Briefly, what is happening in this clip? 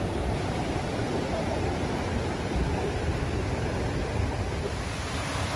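Steady rush of running water from a mountain stream and a small waterfall.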